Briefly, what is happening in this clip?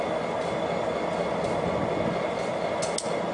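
Diesel locomotives running light, their engines rumbling steadily with a faint whine over the top.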